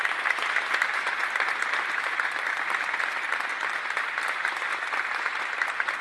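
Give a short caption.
Audience applause in a church.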